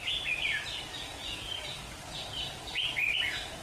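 Red-whiskered bulbuls singing short, clear warbled phrases in two bursts, about half a second in and again about three seconds in.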